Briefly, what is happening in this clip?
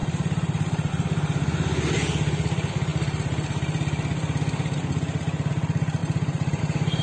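Small vehicle engine running steadily while driving along a road, heard from on board.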